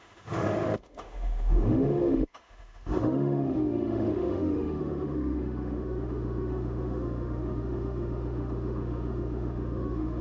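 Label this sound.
car engine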